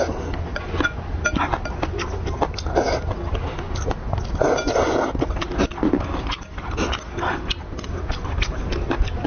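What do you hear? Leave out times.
Noodles in broth being slurped in repeated long draws, with chopsticks clicking and clinking against a glass bowl.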